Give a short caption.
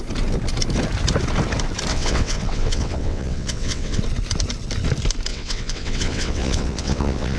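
Mountain bike riding down rough rock and loose stones: tyres crunching, with the chain and frame rattling in a steady run of clicks and knocks, and wind on the microphone.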